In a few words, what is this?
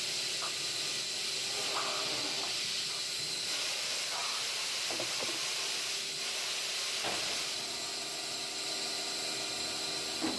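factory machinery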